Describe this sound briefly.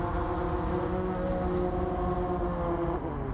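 DJI Phantom 4 quadcopter's motors and propellers whining steadily as it hovers low and sets down.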